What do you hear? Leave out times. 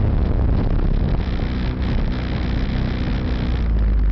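RC Laser 200 model airplane's engine heard from a camera on board, running hard under heavy wind rush on the microphone.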